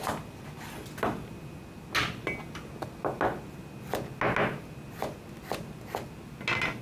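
A knife cutting vegetables on a cutting board: about a dozen sharp, irregularly spaced knocks, the loudest pair about halfway through.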